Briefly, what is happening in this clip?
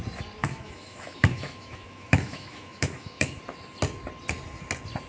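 Football being juggled.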